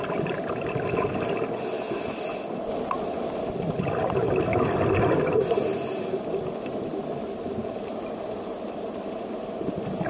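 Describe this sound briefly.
Scuba diver breathing through a regulator underwater, heard through the camera housing.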